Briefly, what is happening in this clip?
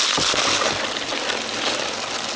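Hands handling a plastic storage bin and its lid, with many sharp clicks and knocks and stretches of scraping.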